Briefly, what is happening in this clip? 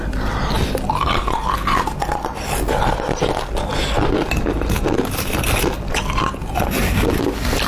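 Hard chunks of ice being bitten and chewed: a dense, irregular run of sharp cracks and crunches.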